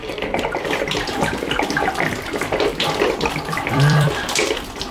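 Water spilling and splashing from an opened pipe fitting as the line drains after a fitting is unscrewed from the tee.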